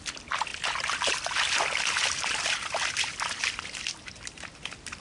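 Rubber boots squelching and splashing through wet mud and shallow puddles: a quick run of short wet clicks, busiest in the middle and thinning out near the end.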